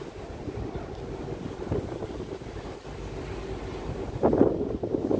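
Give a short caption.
Wind buffeting the microphone in irregular gusts over the steady low rumble of a large passenger ship underway, heard from its open deck.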